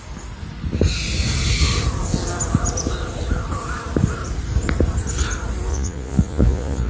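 Honeybees buzzing faintly around a hive entrance, under a low rumble of wind and handling noise on the microphone with scattered soft knocks.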